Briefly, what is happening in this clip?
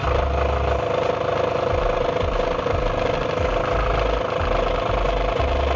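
WEN scroll saw running, its reciprocating blade cutting steadily through a wooden CO2 car blank.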